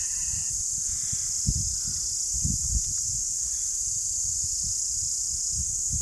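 A steady, high-pitched chorus of insects shrilling without a break, with irregular low rumbles of wind buffeting the microphone beneath it.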